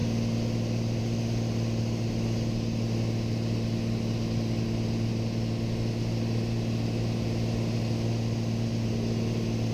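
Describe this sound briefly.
Single-engine Piper light aircraft's piston engine and propeller running steadily in flight, heard from inside the cockpit as a loud, even drone.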